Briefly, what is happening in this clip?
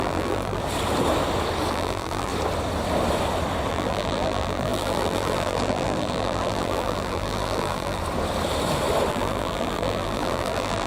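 Small waves washing in over a shingle beach: a steady wash of water over pebbles with gentle swells, no distinct splashes.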